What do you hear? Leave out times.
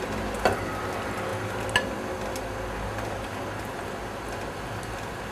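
Steady hiss of a pot of soup at the boil.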